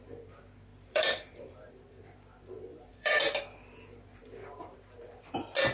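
Metal spoon clinking against a small stainless-steel saucepan and plates as sauce is spooned out: three sharp clinks about two seconds apart.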